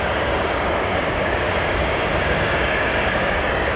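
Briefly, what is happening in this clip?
Boeing 737-800's CFM56-7B turbofan engines running at low taxi power: a steady jet whine over a rumble.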